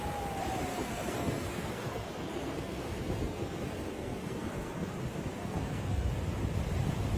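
Sea surf breaking and washing around in the shallows, a steady rushing noise, with some wind on the microphone.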